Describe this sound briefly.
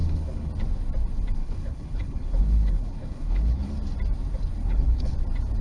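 Car driving, heard from inside the cabin: a steady low engine and road rumble whose pitch rises and falls several times.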